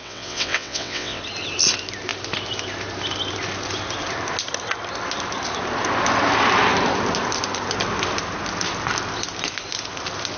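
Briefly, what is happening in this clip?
Open fire in a heaped pile of dry branches and yard waste, crackling steadily with frequent irregular sharp pops and snaps.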